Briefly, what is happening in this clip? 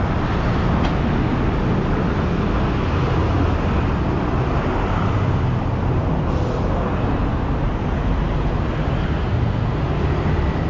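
Steady road traffic noise, an even hum with no single vehicle standing out.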